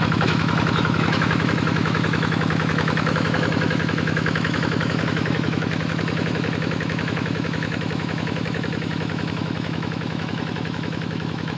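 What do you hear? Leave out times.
Two-wheel hand tractor engine running steadily, growing gradually fainter as the tractor moves away.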